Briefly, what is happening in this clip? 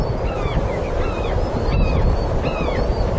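Juvenile white-tailed eagle calling.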